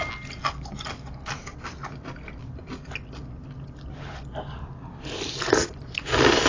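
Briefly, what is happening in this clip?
A person eating ramyeon noodle soup close to the microphone: quiet chewing and small clicks of utensils on the bowls.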